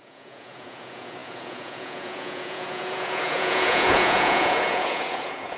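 A motor vehicle passing by, growing louder to a peak about four seconds in and then fading away.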